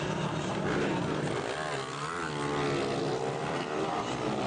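Drag-racing motorcycle engines revving hard and accelerating away off the start line. The engine note rises, dips and climbs again as the bikes pull away down the strip.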